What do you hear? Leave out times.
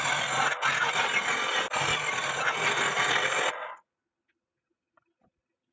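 A homemade wood lathe spinning a billet of ulin (Borneo ironwood) while a hand-held turning tool cuts into it, a harsh continuous scraping and rasping.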